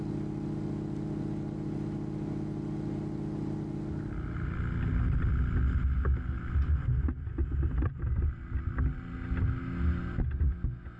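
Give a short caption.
An engine running steadily at constant speed.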